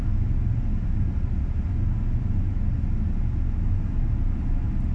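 Steady low rumble of a helicopter idling on a ship's helideck, mixed with wind buffeting the microphone.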